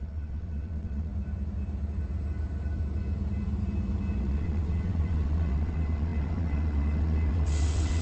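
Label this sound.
diesel locomotive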